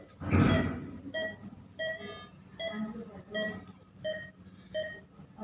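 Operating-theatre patient monitor beeping with each pulse, about three short pitched beeps every two seconds. A brief rustling noise comes about half a second in and again near the end.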